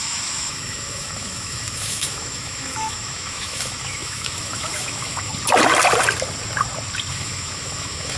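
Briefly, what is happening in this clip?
Pond water trickling and splashing.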